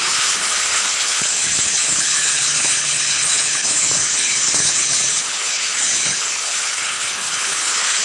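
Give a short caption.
Power tool working the steel of a winch brake spindle.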